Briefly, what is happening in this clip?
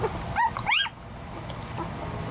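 Week-old poodle puppies squealing.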